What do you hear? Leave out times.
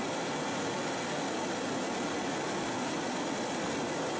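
Loud, steady rushing noise, an even hiss like static with no pitch, rhythm or breaks.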